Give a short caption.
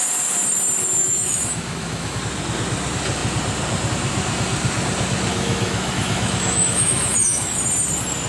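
Heavily loaded lorry on a steep hill road.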